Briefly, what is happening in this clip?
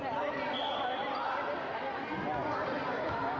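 Basketball bouncing on a hardwood gym floor during a game, under constant talk and calls from players and spectators in an echoing gym.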